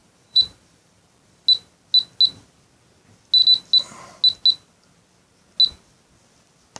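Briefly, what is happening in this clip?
Futaba T7C radio transmitter giving short high key beeps as its select dial is turned and pressed to step through the menus: about a dozen beeps at uneven intervals, several in quick pairs.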